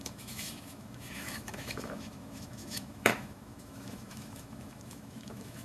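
Paper and cardstock being handled and slid on a wooden table as a paper panel is laid onto a card: soft, faint rustling with small clicks, and one sharper tap about three seconds in.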